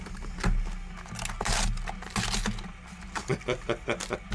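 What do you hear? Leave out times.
Plastic shrink wrap being torn and crumpled off sealed trading-card boxes: irregular crinkling and crackling with sharper snaps throughout.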